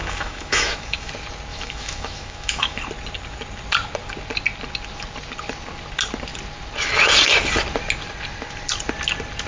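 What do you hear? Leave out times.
Close-up eating of a soft, juicy ripe mango: wet bites and chewing.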